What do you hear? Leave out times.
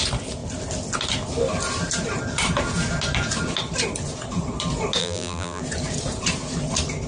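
Irregular sharp clicks of red chopsticks and a spoon knocking against a ceramic bowl as rice noodles in soup are stirred and lifted.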